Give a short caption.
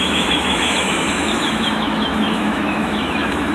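Birds chirping faintly in short repeated calls over a steady outdoor hiss.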